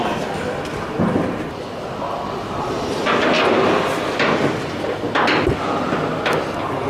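About half a dozen sharp metallic knocks and clunks, bunched in the second half, as the Lancaster's riveted aluminium tailplane structure is shifted against the rear fuselage frame during fitting.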